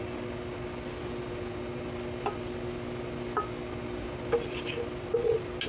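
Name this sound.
cookware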